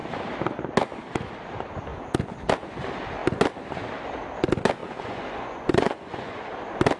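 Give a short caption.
Total FX Trafalgar combined firework cake firing shot after shot.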